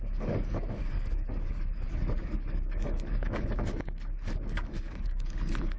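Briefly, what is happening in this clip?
Wind rushing over an outside-mounted camera on a Cessna 172 floatplane gliding with its engine throttled to idle, a steady loud rush.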